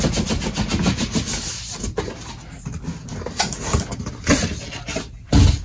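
Cardboard rubbing and scraping as a retail box is slid out of a cardboard shipping carton, then a few light knocks and one loud thump about five seconds in.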